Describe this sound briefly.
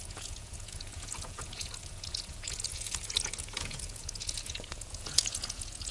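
Battered egg pakoras deep-frying in hot oil in a large iron wok. The oil sizzles steadily with a dense run of small crackles and pops.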